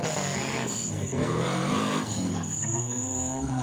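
Off-road buggy engines revving hard, their pitch rising and falling again and again with the throttle.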